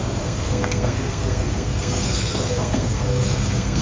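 Food sizzling on a teppanyaki iron griddle, a steady hiss of frying and steam.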